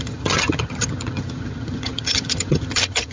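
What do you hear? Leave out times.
Scattered metallic clicks and clinks of hand tools being worked against a bare cast engine block.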